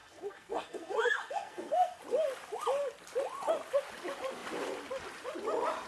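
Water splashing and gurgling in a shallow muddy river, a quick irregular run of bubbly plops, loudest in the first half.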